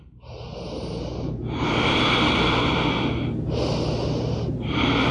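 A woman breathing audibly close to the microphone: about four long, even breaths in and out, each a second or two long with short pauses between them, as she holds a lifted leg in locust pose.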